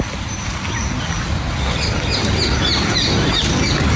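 Small birds chirping outdoors: short, high calls that fall in pitch, coming several times a second from about halfway through, over a low rumbling noise that slowly grows louder.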